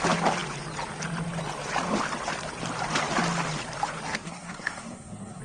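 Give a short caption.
Water splashing and churning as Nile crocodiles thrash at a wildebeest in the river.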